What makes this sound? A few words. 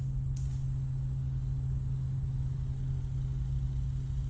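hum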